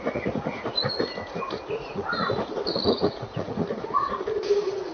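Mechanical pencil lead scratching across Bristol board in quick short shading strokes, with a few faint high chirps in the background. About four and a half seconds in it switches abruptly to a brighter, hissier rubbing from a paper blending stump smoothing the graphite.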